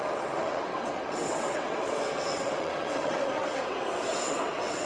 Sanchong District, New Taipei City - MRT Luzhou-Orange Line
Riding the MRT Luzhou/Orange Line (Sanhe Jr. High School Station to Minquan W. Road Station). Stereo mics (Audiotalaia-Primo ECM 172), recorded via Olympus LS-10.
30 November, ~15:00